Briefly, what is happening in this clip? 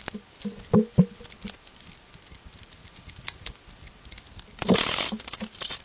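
Hand-cut dovetail work in a softwood board.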